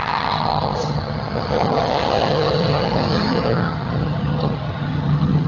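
Steady rumble and hiss of motor-vehicle noise, with a faint hum that comes and goes in the middle.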